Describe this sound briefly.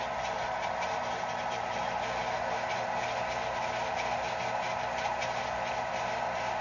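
Jet pump motor running steadily as it builds pressure in the tank, a constant hum with no clicking or chatter. The check valve that caused the clicking has been taken out of the line.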